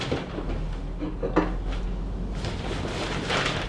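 Handling noises: paper rustling and light clicks and knocks as a newspaper is put down and a plate with a sandwich is picked up. The sharpest knock comes about one and a half seconds in, and a longer rustle near the end.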